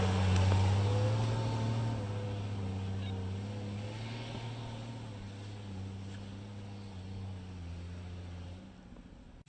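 Toyota FJ40's engine running at low revs as the truck crawls past and pulls away, its steady hum fading gradually, then stopping near the end.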